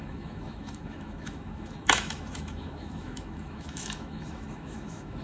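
Coloured pencil on a paper worksheet: one sharp tap about two seconds in, then faint ticks and scratching as it starts colouring.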